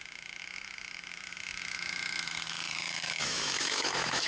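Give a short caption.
Small Evolution gas engine of an RC airplane running steadily and growing louder as it approaches, its pitch easing down slightly.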